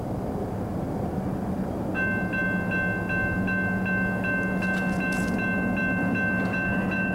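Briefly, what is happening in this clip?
Diesel locomotives of a CSX double-stack intermodal freight train running toward the listener.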